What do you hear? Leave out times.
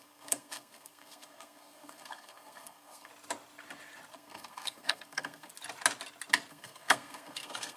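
Irregular sharp clicks, taps and rattles of hookup wires and plastic terminal blocks being handled and pushed into place in an electrical control cabinet, with a faint steady hum underneath.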